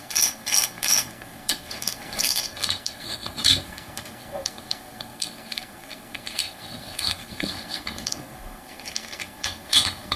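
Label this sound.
screwdriver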